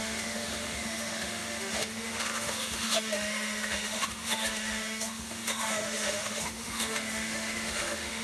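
A small electric motor running with a steady hum, coming back up to speed right at the start, with scattered clicks and knocks throughout.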